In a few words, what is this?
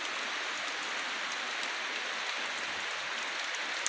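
rain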